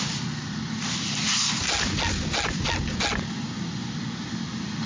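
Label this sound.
footsteps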